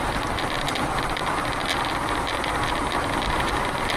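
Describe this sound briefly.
Steady road and engine noise inside a moving car.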